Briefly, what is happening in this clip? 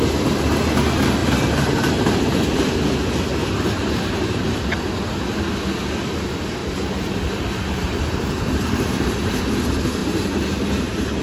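Freight cars of a mixed manifest train rolling steadily past: a continuous rumble with the clickety-clack of steel wheels on the rail joints.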